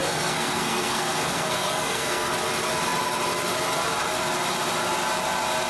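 Oliver 416D band saw running free with no cut: a steady whir of the motor and moving blade with an even hiss and a few faint steady tones. It runs smoothly and quietly.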